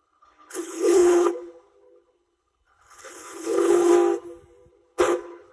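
Steam locomotive chime whistle blown on compressed air, sounding a chord of several notes with a rush of air: two blasts of about a second each, then a short toot near the end.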